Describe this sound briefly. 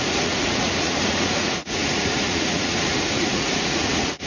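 Steady, loud rush of a large waterfall, white water from a glacial river pouring over rock.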